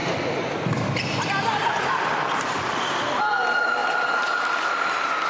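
Badminton doubles rally in a large indoor hall: sharp racket strikes on the shuttlecock at irregular intervals over a reverberant background of voices. About halfway through, a steady high tone starts and holds to the end.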